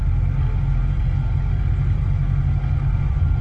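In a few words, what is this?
motorcycle engine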